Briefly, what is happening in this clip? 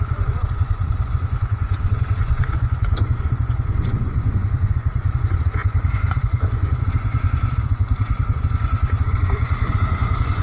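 ATV (quad bike) engine idling with a steady low pulse, with a few light clicks and knocks over it.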